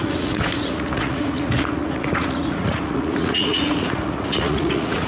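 Footsteps of a person walking on hard outdoor ground, irregular steps about every half second to second. A faint steady hum runs under the first half.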